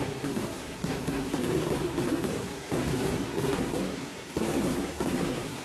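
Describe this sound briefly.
Fireworks display.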